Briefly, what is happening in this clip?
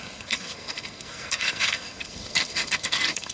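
Farrier's hammer driving nails through a steel horseshoe into the hoof: a series of sharp metallic taps.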